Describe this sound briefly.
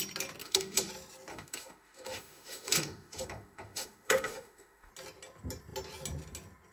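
A metal screwdriver scraping and ticking inside the open end of a copper water pipe, working loose packed sediment and lime scale that clogged the hot-water line, with small bits dropping into a glass jar.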